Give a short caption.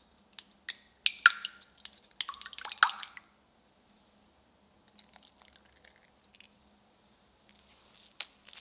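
A wire whisk beats butter and sugar against the side of a bowl, a dense, scratchy scraping.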